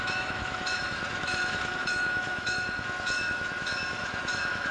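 Southern Pacific 3100, a GE U25B diesel-electric locomotive, running as it rolls slowly by, its bell ringing steadily just under twice a second over the engine's rumble and a steady high tone.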